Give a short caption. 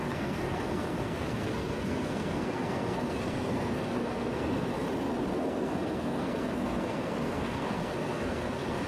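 Freight cars rolling past at close range.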